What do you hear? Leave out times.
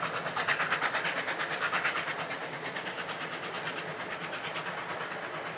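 Victorian Railways R-class 4-6-4 steam locomotive R711 hauling a passenger train.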